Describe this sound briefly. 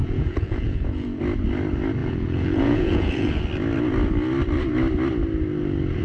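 Race ATV's engine running hard on a cross-country trail lap, the revs climbing and falling as the rider works the throttle, with several brief drops where the throttle is let off.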